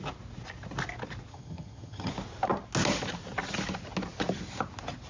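Door sill trim panel being pulled up by hand: light handling noise and small clicks, then a sharp snap a little over two and a half seconds in as a retaining tab pops free.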